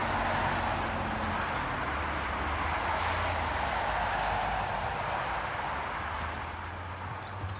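Road traffic: cars driving past with a steady rush of tyre and engine noise that dies down near the end.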